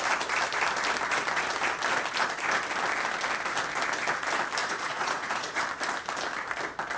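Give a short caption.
Audience applauding.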